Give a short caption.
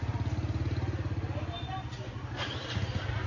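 Small motorcycle engine running close by with a steady, rapid pulse.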